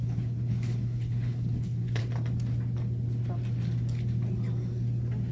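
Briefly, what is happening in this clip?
A steady low room hum, with faint scratches and squeaks of a marker writing on a whiteboard.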